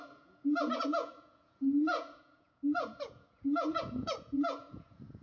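Siamangs calling loudly in short bouts of honking, barking notes, a new bout about every second, each starting suddenly and fading. The calls are pushed out from an inflated throat sac, with some deeper booming in the middle.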